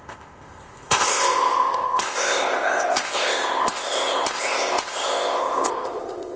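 Six shots from a Kahr P380 .380 pocket pistol, spaced under a second apart. Each is answered by steel targets clanging and ringing, and one plate keeps ringing for a couple of seconds after the last shot.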